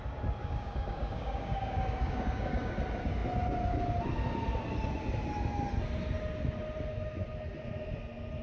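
Electric multiple unit passing at speed on curved track. The rumble of wheels on rail swells to a peak about three seconds in, then fades as the train moves away, with a high whine that drops in pitch as it goes by.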